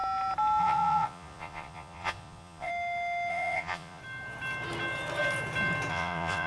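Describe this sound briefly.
Approaching diesel locomotive sounding its multi-tone air horn in a series of long blasts over a rising engine rumble.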